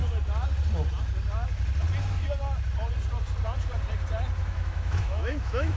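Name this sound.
ATV engine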